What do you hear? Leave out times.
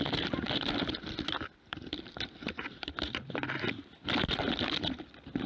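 A GoPro strapped to a Jämthund hunting dog being knocked and scraped while wolves attack the dog: a jumble of bumps, scraping and rustling as fur and bodies rub against the camera. The noise comes in irregular bursts with a few short lulls.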